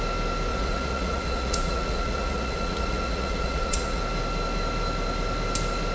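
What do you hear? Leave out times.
CSX diesel-electric switching locomotive and slug moving slowly, with a steady engine drone and a steady whine.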